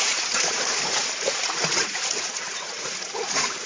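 Shallow muddy water splashing and sloshing steadily as bulldogs struggle with a hog in it.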